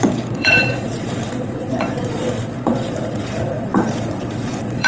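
Metal potato masher pressing boiled potatoes in a glass bowl, knocking against the glass about six times at uneven intervals. The loudest knock, under a second in, rings briefly like struck glass.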